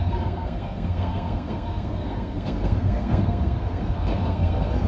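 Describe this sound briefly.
Cabin running noise of a Sangi Railway Hokusei Line Mo 275 electric railcar on its 762 mm narrow-gauge track: a steady low rumble of wheels and running gear with a faint whine.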